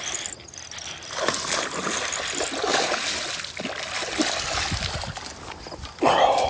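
Water splashing and sloshing at the bank's edge as a hooked bass is landed, irregular throughout, with a brief louder burst near the end.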